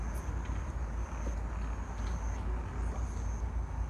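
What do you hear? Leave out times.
Night ambience at a pond: an insect trilling high and thin in long phrases broken by short gaps, over a steady low rumble, with a few faint clicks.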